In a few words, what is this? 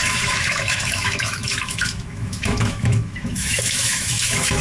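water tap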